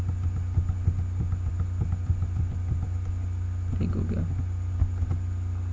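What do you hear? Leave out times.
Computer keyboard keys tapped in a quick, irregular run of light clicks, over a steady low electrical hum.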